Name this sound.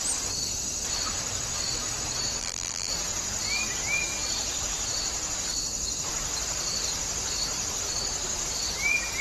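insect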